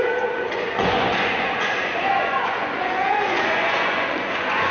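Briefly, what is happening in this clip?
Voices calling out over an ice hockey game in an echoing indoor rink.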